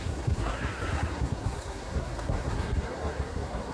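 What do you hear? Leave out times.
Wind buffeting a phone's microphone outdoors, an uneven low rumble, with faint street sound behind it.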